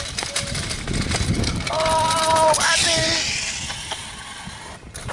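Kick scooter's wheels rolling over asphalt, growing louder as the rider comes up to the camera and then fading. A brief shout or cry rings out about two seconds in.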